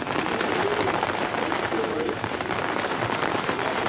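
Steady rain falling, a dense patter of small drops hitting the surfaces around the pigeon loft.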